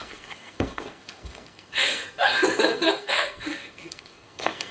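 A low thump about a second in, then a loud, choppy burst of laughter lasting a second or two.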